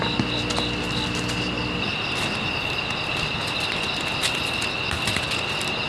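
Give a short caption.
Crickets chirping steadily in a continuous high trill.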